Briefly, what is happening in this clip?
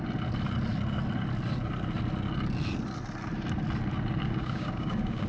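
Outboard motor of a small fishing boat running steadily, under a constant rush of wind and water.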